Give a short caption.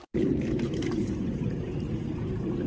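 Shallow stream trickling over stones, with a few faint ticks of water.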